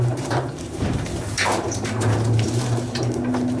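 Two Fisher & Paykel Smartdrive direct-drive washing machine motors spinning together, wired in parallel so that one drives the other as a three-phase generator and they run in sync: a steady low hum. A brief sharp noise comes about one and a half seconds in.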